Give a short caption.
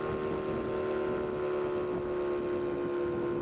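Federal Signal 500-DH-TT outdoor warning siren coasting down with its pitch slowly falling.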